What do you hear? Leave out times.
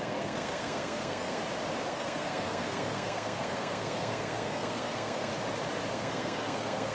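River water rushing over rocks in shallow rapids, a steady, even rush that does not change.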